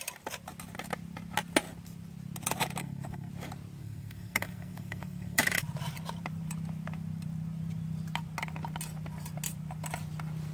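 Metal kitchen tongs clicking and scraping against cooked snail shells and a plate in quick, irregular taps, over a steady low hum.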